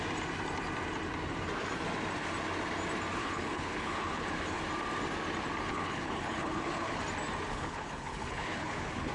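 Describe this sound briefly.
Heavy diesel earthmoving machinery, a crawler bulldozer and dump trucks, running steadily at work.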